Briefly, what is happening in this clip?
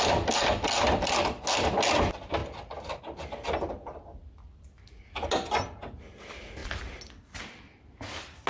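Hand socket ratchet clicking in runs of rapid clicks with short pauses between them, as bolts are wound out of an old car body.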